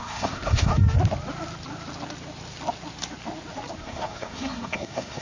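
A flock of hens clucking quietly in many short scattered calls while pecking at fresh green leaves, with a brief low thump about a second in.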